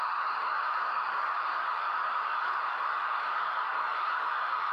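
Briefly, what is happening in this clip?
Steady, loud rushing hiss with faint whistling tones that drift slowly up and down in pitch.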